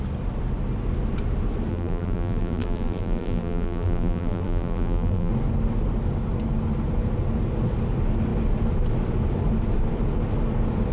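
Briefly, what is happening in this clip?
Saab 9-5 2.3t's turbocharged four-cylinder engine and tyre noise heard from inside the cabin: a steady low rumble with a faint hum as the car speeds up from about 15 to 50 km/h on wet roads.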